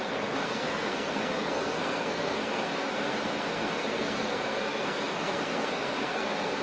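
Steady, even background hiss with no distinct events in it.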